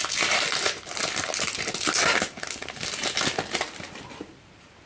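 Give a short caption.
Foil-lined trading-card booster pack wrapper torn open and crinkled by hand.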